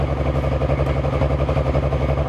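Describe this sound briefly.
Pro stock diesel pulling truck idling steadily after its pull, with an even, unchanging engine note and no revving.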